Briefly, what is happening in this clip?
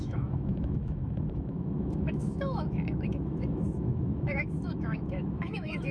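Steady road and engine noise inside a moving Mercedes-Benz car's cabin, with a voice coming and going over it.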